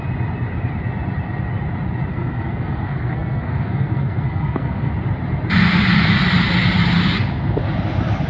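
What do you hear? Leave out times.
ALCO diesel-electric locomotive 6401 moving off with its train, its diesel engine running with a steady low rumble that grows louder as it draws closer.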